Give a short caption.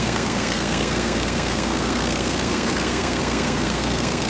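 A heavy engine idling steadily, an even low hum with no change in speed.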